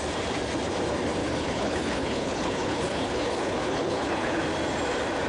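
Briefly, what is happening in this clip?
A freight train's cars rolling past at close range: a loud, steady rumble and clatter of steel wheels on the rails, with no horn sounding.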